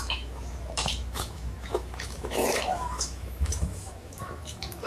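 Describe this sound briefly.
Close-up eating sounds of two people eating by hand: chewing and biting into fried stuffed bitter gourd (karela) and watery rice, with crunchy bites among wet mouth clicks at an irregular pace.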